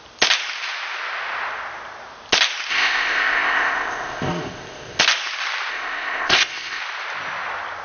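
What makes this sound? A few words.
rifle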